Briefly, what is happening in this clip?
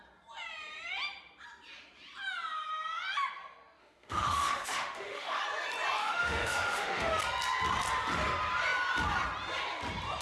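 A shouted chant from a step team.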